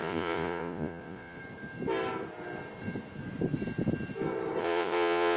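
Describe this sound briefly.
Amtrak passenger train's GE P42DC locomotive horn played as a horn show.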